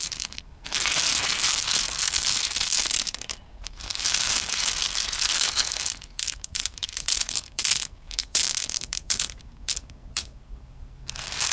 Sound effects > Natural elements and explosions
ROCKMvmt Handling smooth garden pebbles
Picking up smooth garden pebbles, dropping them onto a large cement paver then dragging/scraping them off by hand.
rubble, scraping